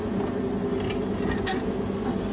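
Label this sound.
hydraulic hammer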